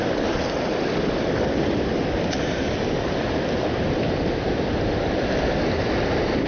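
Sea waves washing and surging with wind on the microphone, a steady low rush. A single sharp click comes about two and a half seconds in.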